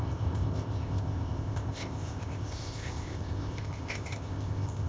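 Kitchen knife cutting into an avocado's skin: faint scraping with a few light ticks.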